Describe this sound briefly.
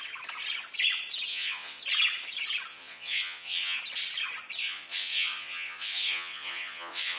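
Pet budgerigars (budgies) chattering: a dense, continuous stream of chirps and warbles.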